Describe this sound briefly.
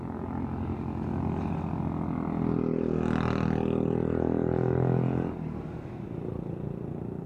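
Road traffic passing: vehicle engines and tyres.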